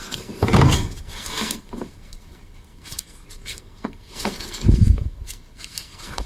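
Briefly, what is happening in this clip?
Hands working in a car's engine bay around the intake manifold temperature sensor's connector: glove and sleeve rustling against hoses and parts, scattered small clicks, and a few sharper knocks.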